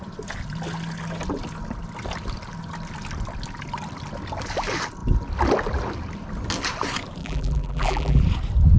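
Water splashing and trickling as a wet cast net is hauled up out of the water, with several brief sloshes in the second half.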